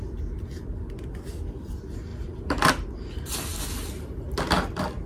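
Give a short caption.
Small plastic parts and their packaging being handled.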